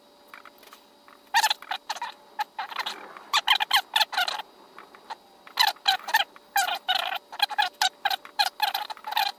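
Short, irregular scratchy strokes of a thin blade and fine sandpaper worked down inside a vintage pocketknife's brass-lined frame, scraping out lint and grit. The strokes come in quick clusters with brief pauses between.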